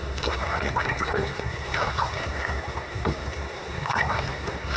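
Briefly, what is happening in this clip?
Kayak paddle strokes in calm lake water.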